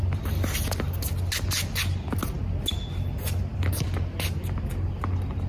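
Tennis shoes scuffing on an outdoor hard court, with a short sneaker squeak about two and a half seconds in and a few sharp knocks of ball bounces and distant racquet hits.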